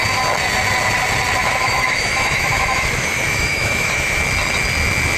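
Small electric rotary tool (mini die grinder) running at high speed with a steady high whine, its bit grinding into a coconut-shell sculpture. The pitch dips slightly near the end as the bit bears on the shell.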